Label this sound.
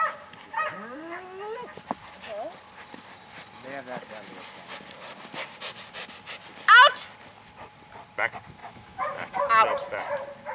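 dog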